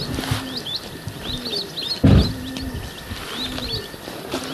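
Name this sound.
car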